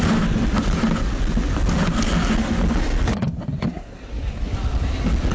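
Airport luggage trolley rolling across a tiled floor, heard close through the camera riding on it: a loud, steady rumble with occasional knocks and rattles. The rumble eases briefly about three and a half seconds in.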